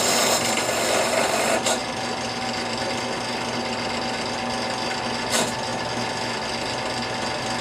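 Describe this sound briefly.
Wire wheel spinning in a benchtop drill press, scrubbing the scale off a hardened, hand-forged steel hatchet head held in pliers. The rasping swells in several passes as the head is pressed to the wheel and drops back to the steady motor hum when it is lifted away, with a few short knocks.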